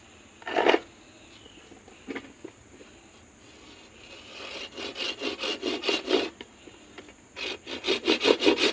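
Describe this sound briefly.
A curved hand pruning saw cutting through an anting putri (Wrightia religiosa) stem in rapid back-and-forth strokes.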